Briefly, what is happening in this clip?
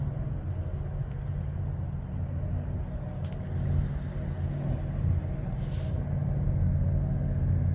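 Deep, steady engine rumble of a large container ship.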